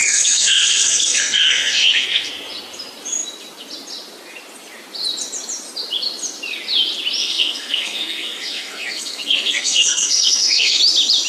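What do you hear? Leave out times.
Birds chirping and singing in quick trilled phrases with sliding notes, repeated in bursts with short lulls, over a faint steady hiss.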